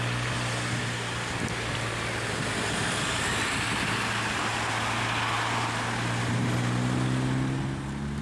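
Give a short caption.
Road traffic at a junction: cars driving past with their engines running.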